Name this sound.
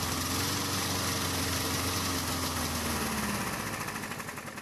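lawn mower engine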